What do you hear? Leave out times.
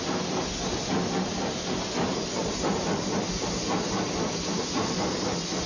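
Steam locomotive cab on the move: a steady hiss of steam over the continuous running noise of the engine and wheels.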